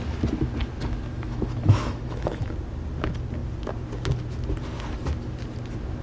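Scattered small taps and rustles of a kitten scuffling and rolling on a person's lap against denim, over a low steady hum.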